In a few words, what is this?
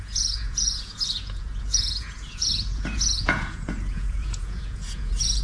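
chirping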